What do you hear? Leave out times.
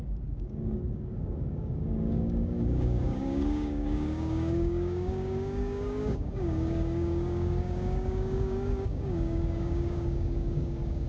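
Supercharged 6.2-litre V8 of a 2018 Chevrolet Camaro ZL1 1LE, heard inside the cabin during a hard track lap.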